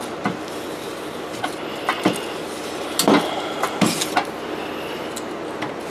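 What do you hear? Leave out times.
A hot clothes iron sliding and pressing over transfer paper on a copper-clad circuit board, rubbing, with scattered knocks and clicks as it shifts on the board and table.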